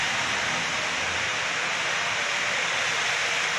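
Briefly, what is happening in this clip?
Heavy rain falling steadily on rainforest foliage, a constant even hiss.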